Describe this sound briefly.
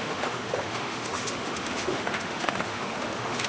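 Footsteps scuffing on granite boulders, with irregular gritty ticks and clicks, over a steady hiss of wind and water.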